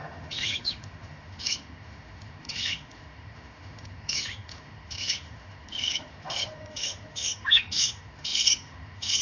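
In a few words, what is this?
budgerigar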